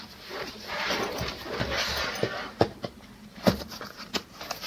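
Backpack fabric rustling as the bag is handled, with several sharp separate clicks and taps as its top flap closures are worked.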